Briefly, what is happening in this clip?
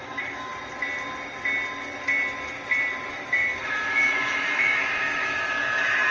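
The SoundTraxx Tsunami sound decoder in an HO scale GP7 model locomotive plays diesel sounds through the model's small onboard speaker.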